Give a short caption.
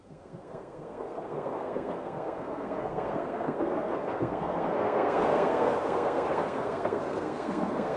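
Rushing, churning water with wind.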